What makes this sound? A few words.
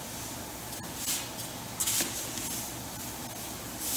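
shovel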